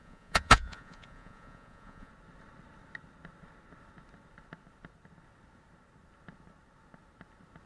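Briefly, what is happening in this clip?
A bike riding fast down a bumpy dirt trail.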